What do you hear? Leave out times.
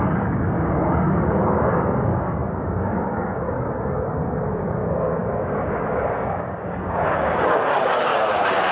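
Military jet flying low overhead, its engine noise loud and continuous, swelling and easing as it circles.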